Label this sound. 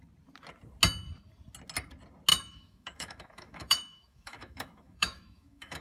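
spanner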